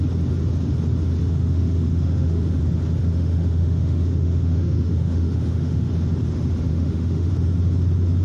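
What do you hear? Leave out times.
Cabin noise inside a Bombardier Q400 turboprop airliner on approach with its landing gear down: a steady low propeller hum over a wash of engine and air noise.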